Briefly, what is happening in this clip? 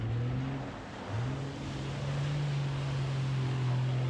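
Four-wheel-drive engine revving hard while driving through deep muddy water, with water and mud splashing.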